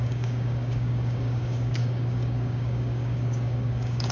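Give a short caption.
Poly burlap mesh being folded and banded by hand: light rustles and small clicks.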